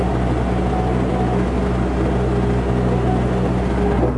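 Yanmar ViO55 mini excavator's diesel engine running with a steady whine on top as the hydraulics work the raised arm. About four seconds in, the whine and extra load cut off suddenly, and the engine keeps running more quietly.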